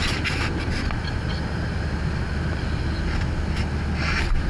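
Steady low hum of an airliner cabin, with a short click about a second in and a dull thump near the end.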